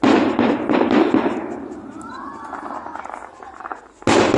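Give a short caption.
Aerial fireworks bursting.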